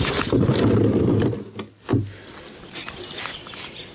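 Hot engine oil gushing from the open sump drain hole and splashing into a drain pan and past it, a loud, spattering rush for about a second and a half. Then a single sharp thump about two seconds in and a few light clicks.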